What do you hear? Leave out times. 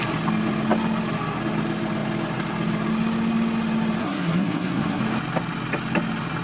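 JCB 3CX backhoe loader's diesel engine running steadily while the backhoe digs.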